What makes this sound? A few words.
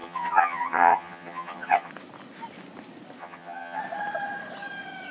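puppy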